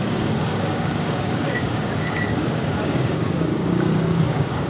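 Street noise dominated by a motor vehicle engine running steadily nearby.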